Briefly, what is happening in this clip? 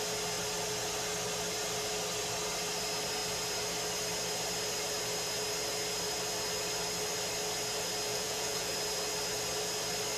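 K-40 laser cutter's fans and air-assist pump running with a loud, steady whir and a thin high whine.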